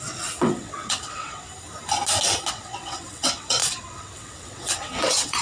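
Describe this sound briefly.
Mustard and cumin seeds popping in hot oil in an aluminium pressure cooker, the tempering stage, with sharp ticks as seeds hit the metal sides.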